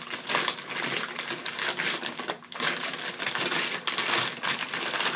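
Thin white packaging wrap crinkling and rustling as hands pull it off a figure, with a brief pause about two and a half seconds in.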